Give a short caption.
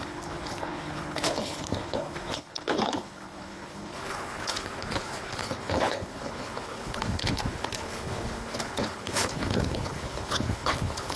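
Screwdriver tightening the terminal screws of a plastic GFCI plug: scattered small clicks, ticks and scrapes of the metal tip on the screw heads and of the wires and housing being handled, over a faint steady hum.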